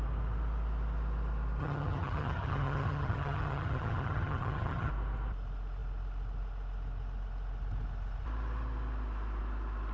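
Heavy loader's engine running steadily while it lifts and carries a junk car. Its note shifts abruptly about two, five and eight seconds in.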